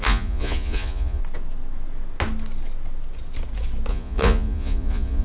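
Hard plastic snap-on shell clicking into place over the lid of an aluminium unibody MacBook Pro 13-inch as its edges are pressed: three sharp snaps about two seconds apart, the last the loudest, with a few lighter clicks between.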